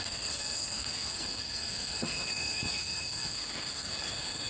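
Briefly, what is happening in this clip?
Forest insects, crickets or cicadas, keeping up a steady high-pitched drone.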